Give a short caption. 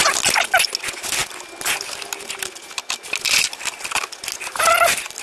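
Gloved hands working in a cramped engine bay, rubbing and squeaking against rubber hoses, with irregular clicks and light knocks of parts and tools.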